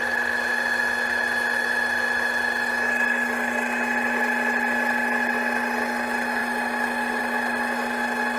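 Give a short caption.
Grizzly G0765 mini-lathe's spindle motor running steadily at about 680 RPM with a constant whine.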